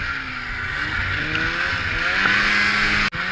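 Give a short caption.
Snowmobile engine revving up and down as it drives through deep snow, its pitch rising and falling over a steady rushing noise, with a few sharp ticks.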